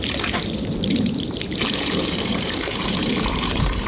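Water running from a garden hose and splashing onto the ground in a steady stream.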